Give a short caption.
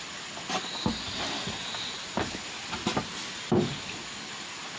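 Hammer blows: a few scattered taps.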